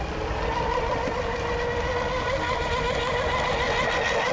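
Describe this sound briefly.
Fast-electric RC racing boat with a Leo 4082 brushless motor and X642 propeller running at speed: a steady high motor-and-propeller whine with a rushing hiss of spray.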